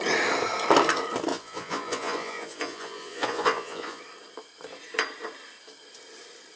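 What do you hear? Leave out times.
Steel wrench clinking and scraping against a threaded brass water-heater fitting as it is set and turned.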